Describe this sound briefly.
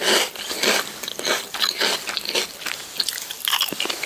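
Close-miked crunching and chewing of Lay's potato chips.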